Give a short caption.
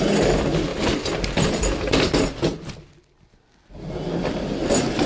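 Scraping and knocking of a folding table being handled.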